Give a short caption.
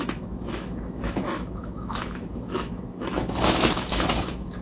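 Corn chips being bitten and chewed, a series of crisp crunches.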